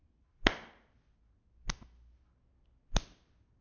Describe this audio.
Slapping Face OWI
slapping someone or clap
indoors, or, outdoors, skin, slap